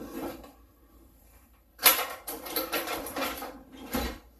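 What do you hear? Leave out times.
Metal cutlery and kitchen utensils clinking and clattering as they are put away in kitchen drawers, in uneven clusters of clinks and knocks, with the drawers sliding open and shut.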